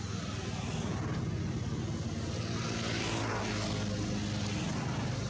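A motor engine passing by: a steady low drone that builds to its loudest about two and a half to three and a half seconds in, then starts to fade near the end.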